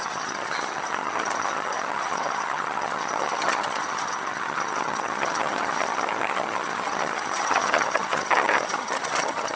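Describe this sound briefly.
Bicycle in motion: a steady rush of tyre and air noise, broken a few times by short clusters of clicking and rattling as the bike goes over rough patches.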